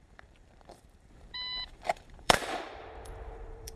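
A shot timer beeps once. A little under a second later a 9 mm Glock 17 pistol fires a single shot from the draw, after a sharp click just before it, and the shot echoes away. The draw-to-shot time is 0.96 s. A steady ring lingers after the shot.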